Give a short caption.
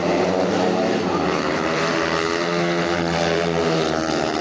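Speedway motorcycles racing round a dirt oval, their single-cylinder engines wailing and repeatedly rising and falling in pitch as they pass, brake into the turns and drive out of them.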